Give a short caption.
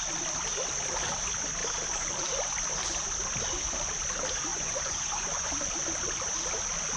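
Steady trickling, rushing water, with a steady high-pitched whine throughout and a few faint ticks.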